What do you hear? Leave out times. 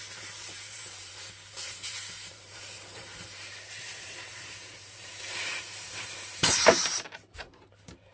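A coiled airbrush air hose being uncoiled and handled, rubbing and rustling over a steady hiss.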